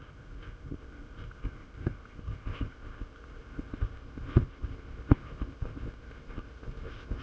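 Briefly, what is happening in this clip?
Wind buffeting a GoPro Hero 3's microphone as it rides along on horseback: a steady, uneven low rumble.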